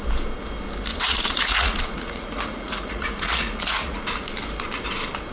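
Foil wrapper of an Upper Deck hockey card pack being torn open and crinkled in a few short bursts, with light clicks of cards being handled.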